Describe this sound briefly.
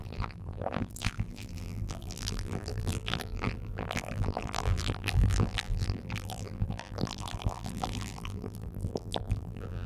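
Close-up eating sounds.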